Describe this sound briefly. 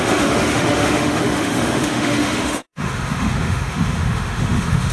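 Tractor engine running steadily.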